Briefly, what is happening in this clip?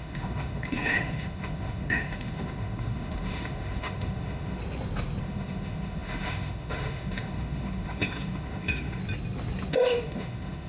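Metal fork scraping and clinking against a plate while the food is eaten, heard as scattered separate clicks and scrapes with chewing between them.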